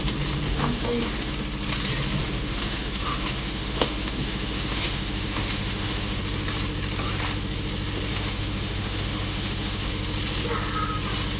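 Fried rice sizzling in a frying pan while it is stirred and turned with a wooden spatula, with the spatula scraping against the pan and one sharp tap about four seconds in.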